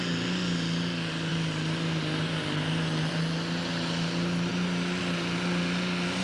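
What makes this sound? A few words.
tractor engine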